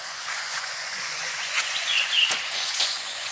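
Small shallow stream running over stones: a steady rushing hiss, with a few brief high chirps a little after two seconds in.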